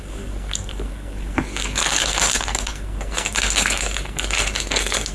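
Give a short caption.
Soft chewing with scattered sharp crunches of a Magnum ice cream bar's chocolate shell.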